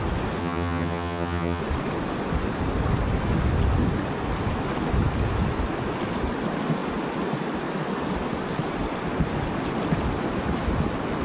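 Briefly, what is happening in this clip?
Water rushing steadily over and below a concrete dam spillway, with wind buffeting the microphone in an uneven low rumble.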